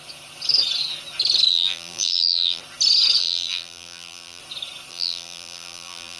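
Little swifts calling in flight with their shrill trill: four trills in quick succession over the first four seconds, the third loudest, then two brief faint ones about five seconds in.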